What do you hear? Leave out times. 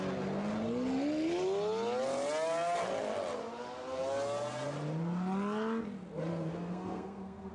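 Performance car engines accelerating hard one after another along a street, each climbing in pitch and dropping back again and again through gear changes.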